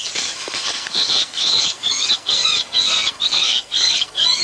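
An animal squealing in a rapid series of high-pitched, piercing calls, about two to three a second, starting about a second in.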